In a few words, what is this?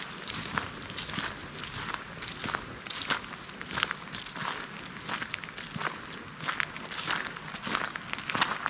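footsteps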